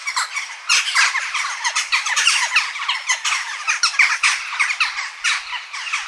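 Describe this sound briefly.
Jackdaws calling: a busy, unbroken chatter of short, sharp calls that overlap one another.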